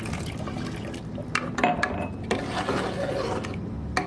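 Steel ladle stirring thin, freshly watered mutton curry in a pressure-cooker pot: liquid sloshing, with several sharp clinks of the ladle against the pot.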